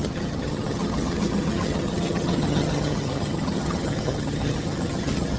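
Chevrolet Beat diesel car running at low speed, heard from inside the cabin as a steady low engine hum and rumble. Two light clicks sound just as it begins.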